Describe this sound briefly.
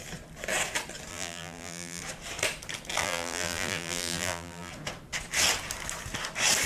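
Gloved hands handling a cardboard box and its paper inserts: rustling, sliding and scraping of paper and card in short strokes.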